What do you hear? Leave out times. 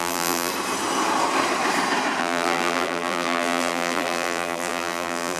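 Double-stack intermodal freight cars rolling past on steel rails.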